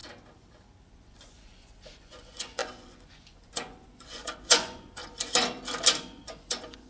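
Small metal clicks and light clatter as a screw and nut are fitted by hand onto the steel connecting plate of a pool table's lock linkage. The clicks are irregular and come thickest in the second half.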